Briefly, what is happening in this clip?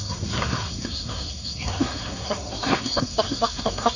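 Steady high-pitched chirring of crickets.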